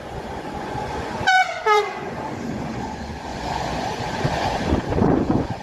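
Electric locomotive's horn giving two short blasts about a second in, the second lower in pitch. Behind it the approaching passenger train grows louder, with the rumble of its wheels on the rails as it passes below.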